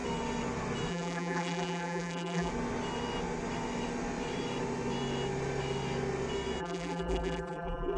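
Backhoe loader's diesel engine running steadily, heard from inside its cab, with a high warning beeper sounding about twice a second.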